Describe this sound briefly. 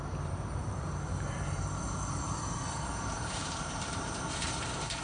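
Rows of gas burner flames inside a cooker, giving a steady low rushing rumble.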